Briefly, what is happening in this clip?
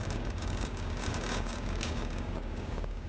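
Steady low drone of an anchor-handling vessel's engines under wind and sea noise.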